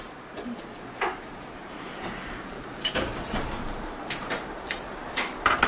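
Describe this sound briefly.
Kitchenware being handled.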